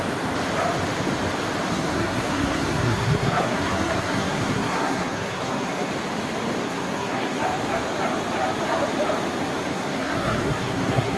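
Flash-flood torrent of muddy water rushing through a street, a steady roar of water. Short faint calls come through over it now and then, mostly near the end.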